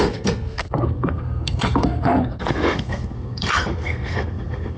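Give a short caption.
Kitchen handling sounds while making breakfast: clicks and knocks.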